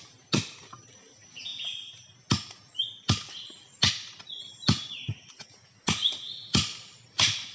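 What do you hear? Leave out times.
A machete chopping into a green bamboo stem.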